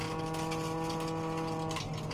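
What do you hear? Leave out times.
Subaru WRX rally car's turbocharged flat-four engine under hard throttle, heard from inside the cabin. The revs climb.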